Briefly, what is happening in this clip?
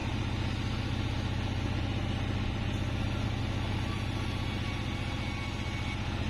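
Large Bandsaw36 band sawmill running steadily, its blade cutting lengthwise through a kapok log as it is fed along the carriage table.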